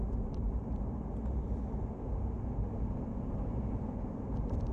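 Steady road noise heard from inside a Jeep Wrangler JKU cabin on a wet concrete road: the low drone of new knobby Goodyear tires mixed with the engine running.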